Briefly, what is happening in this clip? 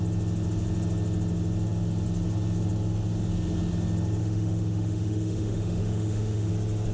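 Gyrocopter's engine and propeller running steadily in level flight, a constant drone heard from the cockpit.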